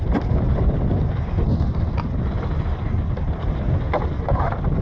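Wind buffeting the microphone as a steady low rumble, with a few short knocks.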